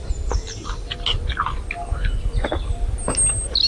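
Chewing and soft mouth sounds of a man eating a meal of rice and vegetables by hand, with scattered small clicks. Birds chirp in the background, with a louder warbling call near the end.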